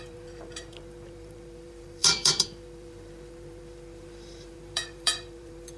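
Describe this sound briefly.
Metal ladle and spoons clinking against a stainless-steel pot, its lid and ceramic bowls as food is dished out.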